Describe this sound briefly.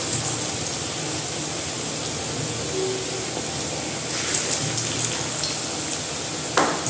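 Cabbage pakoras deep-frying in hot oil in an aluminium kadai.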